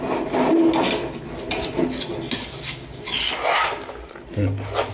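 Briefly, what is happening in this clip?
A steel ladle scraping and stirring rice through the curry in a metal pot, in irregular rasping strokes against the pot.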